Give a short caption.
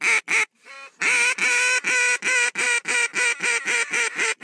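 Mallard duck call blown close by, working ducks overhead.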